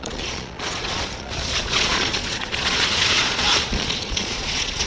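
Newspaper crinkling and rustling as a newspaper-wrapped clay piece is taken out of a cardboard box and unwrapped by hand, louder in the middle stretch.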